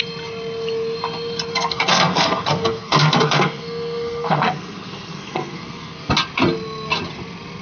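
JCB 3DX backhoe loader working its backhoe: the diesel engine runs under a steady whine while the bucket digs and lifts soil, with a burst of loud clanking and scraping about two to three and a half seconds in and a few single sharp knocks later.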